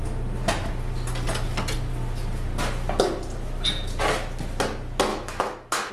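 Hammer blows dishing a sheet-copper mask over a ball stake. A few scattered knocks and clatters come first; about five seconds in, a quick, even run of strikes begins, roughly three a second. A steady low hum underneath stops just before the run of strikes.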